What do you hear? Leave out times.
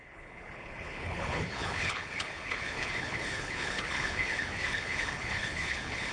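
Shinkansen bullet train passing at high speed close by.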